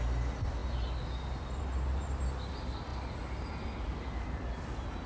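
Low, steady rumble of an Airbus A321neo jet airliner passing overhead, slowly fading, with birds chirping faintly.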